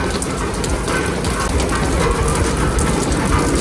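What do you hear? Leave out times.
Steady rain falling, an even patter throughout.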